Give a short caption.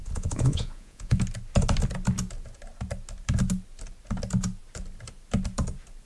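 Typing on a computer keyboard: irregular runs of keystroke clicks with short pauses between them.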